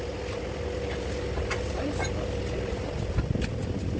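A machine running steadily with a low hum and a thin steady tone, with a few faint light clicks and taps over it.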